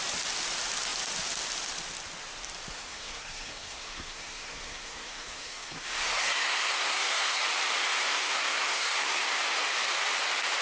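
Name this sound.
rain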